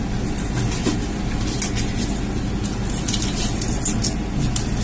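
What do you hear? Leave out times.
Small cooked prawns being peeled by hand: faint, irregular crackling and snapping of the shells as they are pulled off.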